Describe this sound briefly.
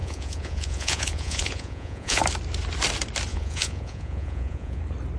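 A few sharp clicks and clinks of food and utensils being handled.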